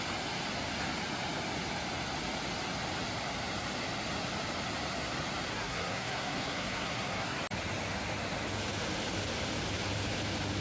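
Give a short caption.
Steady rush of water pouring over a low river dam, an even noise with no breaks.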